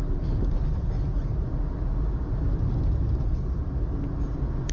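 Steady low rumble of a car on the move, heard from inside the cabin, with a couple of sharp clicks near the end.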